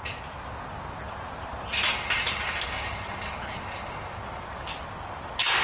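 Wind rumbling on the microphone, with a few faint clicks, a patch of hissy noise about two seconds in and a short, loud rush of noise near the end.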